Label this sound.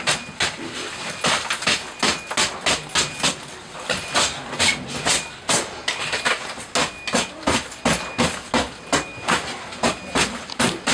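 backpack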